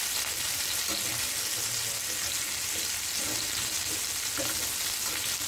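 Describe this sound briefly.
Stuffed bitter gourds sizzling steadily as they shallow-fry in oil in a stainless steel pan, with a few light knocks of a spatula against the pan.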